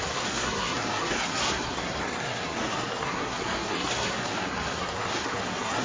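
Steady wind and water noise heard from aboard a water taxi on the harbour, with a low engine hum underneath and wind buffeting the microphone.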